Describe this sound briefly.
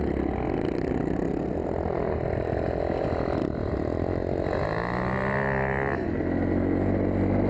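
A Motoland XR 250 enduro motorcycle's single-cylinder four-stroke engine running under way, its note rising and falling with the throttle.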